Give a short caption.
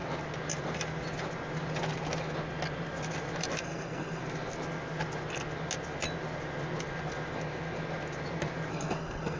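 Scattered light clicks and taps of a circuit board, connectors and wires being handled and set back into a bench power supply's metal chassis.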